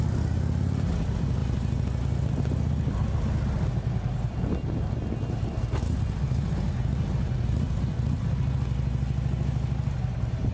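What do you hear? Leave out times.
Harley-Davidson Street Glide's Twin Cam 103 V-twin running through a Vance & Hines exhaust as the motorcycle is ridden.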